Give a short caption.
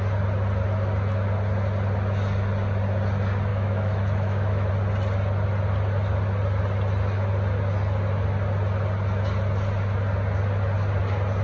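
Loud, steady machine drone with a deep hum.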